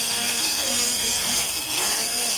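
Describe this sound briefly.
Electric immersion blender running in a plastic tub of jelly syrup and sodium alginate, its motor note dipping and recovering several times as the mixture loads the blades.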